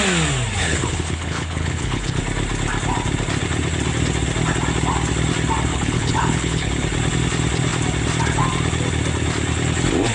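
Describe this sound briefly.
Suzuki Bandit 400's inline-four engine idling warm, with three quick throttle blips that fall back to idle.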